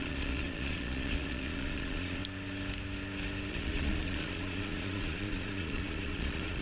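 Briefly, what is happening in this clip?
Sport motorcycle's engine running at cruising speed on a wet road.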